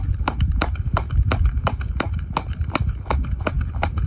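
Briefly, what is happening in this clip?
Horse trotting on a paved lane, its hooves striking the tarmac in a quick, even clip-clop, over a steady low rumble.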